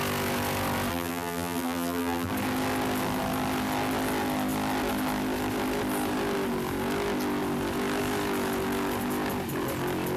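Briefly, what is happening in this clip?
Polaris RZR side-by-side engine held at high revs while its mud tyres spin in deep mud.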